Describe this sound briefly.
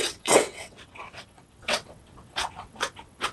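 Close-miked eating sounds: wet mouth smacks and chewing clicks.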